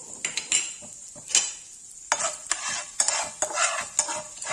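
A utensil knocking, then scraping and stirring in a nonstick frying pan, with strokes about twice a second from about two seconds in. Under it is the light sizzle of a tempering of mustard seeds, curry leaves and dried red chillies frying in oil on low flame, with chilli powder and asafoetida being stirred in.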